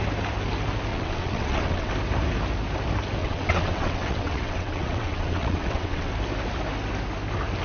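Motorboat running at speed: a steady low rumble with the rush and splash of its churning wake, and wind buffeting the microphone.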